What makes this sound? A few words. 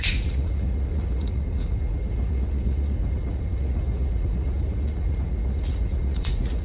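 slime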